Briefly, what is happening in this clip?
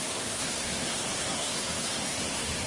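Steady rushing of a small waterfall and its stream, running full with spring water.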